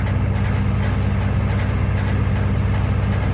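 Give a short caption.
Engine-driven paddy-wheat multicrop thresher running steadily, a constant deep machine hum.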